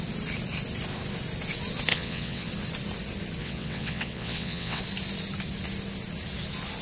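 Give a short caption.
Steady, high-pitched drone of forest insects such as cicadas or crickets, held unbroken throughout, over a low steady background rumble with a few faint clicks.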